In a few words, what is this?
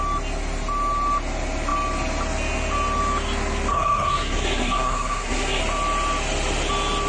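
road roller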